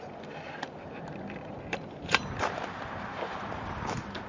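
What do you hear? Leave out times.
Camping gear being handled and set down: a handful of separate sharp clicks and knocks.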